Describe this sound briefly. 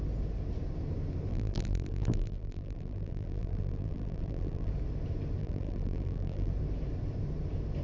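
Steady low rumble of an idling truck engine, with a few short metal clanks and rattles of scrap being handled.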